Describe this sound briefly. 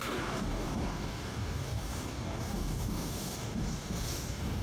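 Tobu 10000 series eight-car electric train departing and rolling past at low speed, with a steady rumble and wheels knocking over the rail joints.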